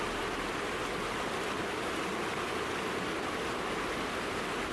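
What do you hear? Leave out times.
Steady rushing of a clear mountain river, the Azusa, flowing over gravel and stones.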